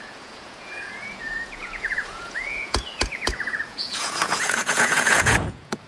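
Small birds chirping and trilling, then a few sharp clicks, then about a second and a half of loud rasping as a plastic bottle is drawn against a multitool blade and cut into a strip of cordage.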